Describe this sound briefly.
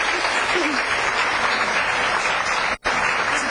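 Audience applauding.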